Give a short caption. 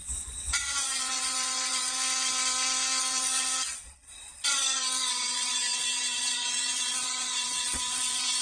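Rotary engraving handpiece spinning a round burr against a titanium knife handle scale, levelling the engraved background.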